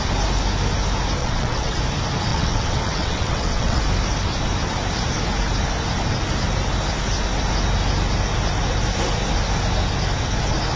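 Steady rushing noise of a moving tour boat under way, wind and water noise with a low rumble, unchanging throughout.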